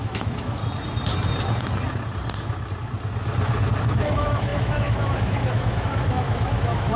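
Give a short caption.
Busy street sound: a steady low vehicle rumble with people's voices.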